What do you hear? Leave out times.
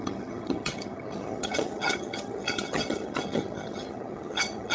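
Popcorn finishing in a lidded saucepan on the stove.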